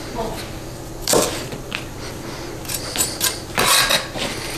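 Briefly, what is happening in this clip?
Kitchen knife chopping green onions on a cutting board. A few separate knocks come first.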